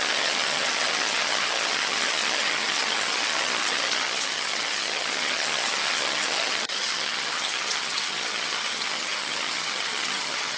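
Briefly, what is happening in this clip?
Heavy, steady downpour of rain on foliage and a muddy dirt road, a dense even hiss.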